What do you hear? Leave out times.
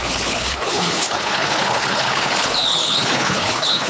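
Heavy truck engine running while the truck is bogged in deep mud.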